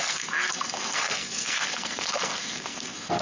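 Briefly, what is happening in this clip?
A live decoy hen duck quacking.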